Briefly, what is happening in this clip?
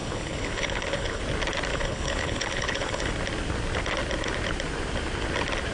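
Irregular clusters of rapid clicking and rattling from fishing tackle on the retrieve, picked up through an underwater camera's housing over a steady hiss.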